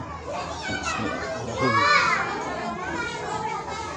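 Children's voices in the background, playing and calling out, with one loud high call rising and falling about two seconds in.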